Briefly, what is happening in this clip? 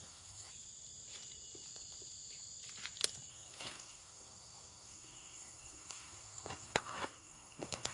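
Insect chorus: several steady high-pitched trills layered at different pitches, some pulsing.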